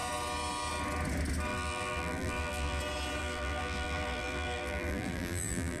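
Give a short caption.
BNSF 4336, a GE Dash 9-44CW diesel locomotive, sounding its multi-note air horn in a series of blasts for a grade crossing.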